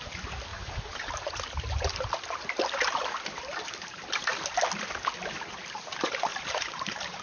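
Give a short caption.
Small lake waves lapping and splashing irregularly against a rocky shoreline.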